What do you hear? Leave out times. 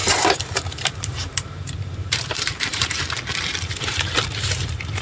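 Thin white packing wrap rustling and crinkling in bursts as it is handled and pulled off a boxed model.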